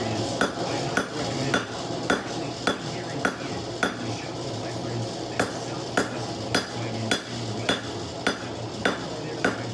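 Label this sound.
hammer on anvil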